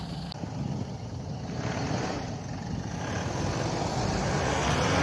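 A 4x4 pickup's engine running under load as it drives up a snowy slope, growing steadily louder as it comes nearer.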